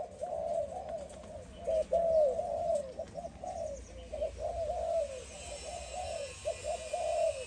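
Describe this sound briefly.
Several caged Malaysian-strain spotted doves cooing, short arched coos following one another closely and overlapping throughout.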